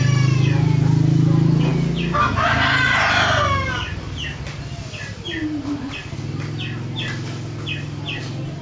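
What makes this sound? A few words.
rooster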